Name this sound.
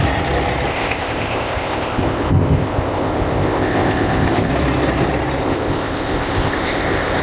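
truck engine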